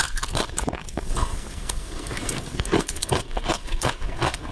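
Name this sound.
ice eating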